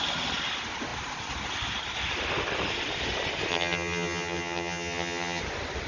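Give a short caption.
Street traffic.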